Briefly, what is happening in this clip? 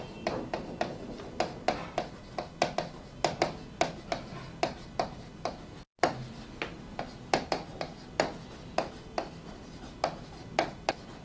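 Marker pen writing on a whiteboard.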